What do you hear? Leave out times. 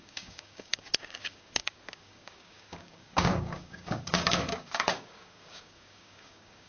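Plastic plinth panel at the bottom of a front-loading washing machine being worked open by hand, covering the drain filter: scattered clicks and knocks.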